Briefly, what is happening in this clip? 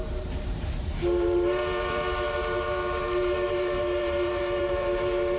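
Cab of the Southern 4501 2-8-2 steam locomotive under way: a steady deep rumble with rattles and clanks from the running gear and rails.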